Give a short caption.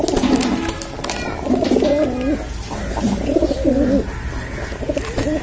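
Domestic pigeons cooing in repeated low, warbling bouts.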